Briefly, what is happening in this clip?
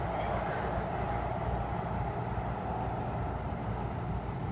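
Nippon Sharyo light-rail car running through a tunnel, heard from inside the car.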